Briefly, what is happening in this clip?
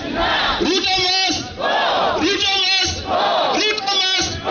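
A rally chant in call and response: a man shouts through a microphone and PA, and a crowd shouts back.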